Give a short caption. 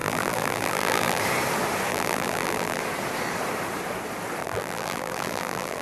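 Surf washing steadily over shoreline rocks, with a few short bird calls above it.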